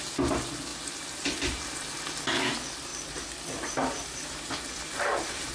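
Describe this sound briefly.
A spatula stirring and scraping bacon, bell peppers, chipotle and cream through a nonstick frying pan over a low sizzle.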